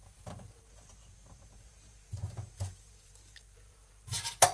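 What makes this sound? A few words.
ice cubes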